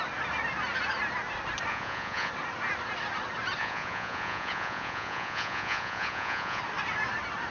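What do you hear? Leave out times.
A large flock of geese flying over in skeins, many birds honking at once in a continuous, overlapping chorus.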